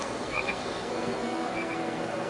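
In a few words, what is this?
frog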